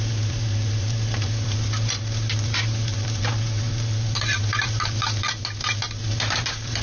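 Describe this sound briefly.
Fried rice sizzling in a steel wok as it is stir-fried.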